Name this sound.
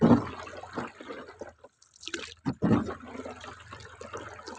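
paddle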